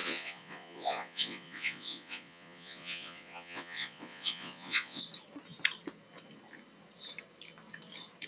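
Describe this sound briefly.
Close-miked wet chewing and mouth sounds of a man eating rice and fish curry, with soft squishing as his fingers mix rice on a steel plate.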